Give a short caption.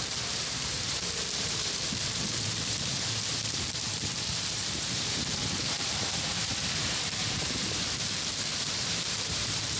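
Heavy tropical downpour: rain pouring down hard, a dense, steady hiss of water hitting the ground and the metal fence.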